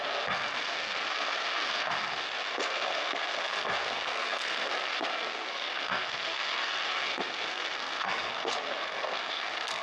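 Aerial fireworks display: about a dozen sharp bangs of bursting shells at uneven intervals, over a steady hiss.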